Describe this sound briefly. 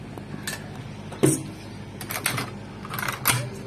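Sharp metallic clicks and clacks from hands working the receiver of a Saiga-M3 EXP-01 .223 Kalashnikov-pattern rifle.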